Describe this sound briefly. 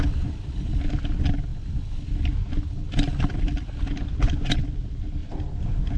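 Steady wind rumble on the microphone during a ride along rough singletrack, with scattered sharp clicks and rattles from the trail.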